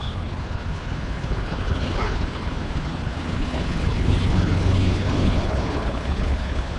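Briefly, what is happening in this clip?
Steady street traffic noise with a low rumble of passing vehicles, a few short horn toots and background voices mixed in.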